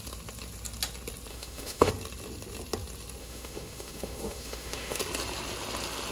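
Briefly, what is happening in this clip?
Beef cubes frying in a pan, with a steady sizzle.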